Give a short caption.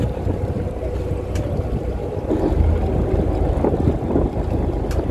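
Wind buffeting the microphone.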